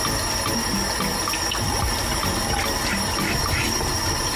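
Kitchen tap running into a stainless steel sink: a steady splashing stream, with light scattered clicks and scrapes from a knife peeling green bananas under the water.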